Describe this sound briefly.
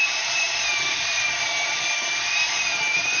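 Electric hand mixer running, its beaters creaming a thick cream cheese mixture in a bowl.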